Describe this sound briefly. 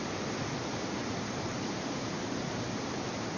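Fast river rapids rushing over boulders: a loud, steady rush of white water with no breaks.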